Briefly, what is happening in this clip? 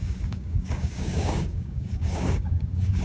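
Yarn being drawn through crocheted acrylic-looking knit fabric and handled, giving several soft, rasping strokes.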